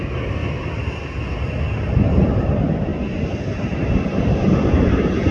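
Boeing 737 jet airliner's engines at takeoff thrust during the takeoff roll: a deep rumble that grows louder from about two seconds in and is loudest near the end as the jet rotates.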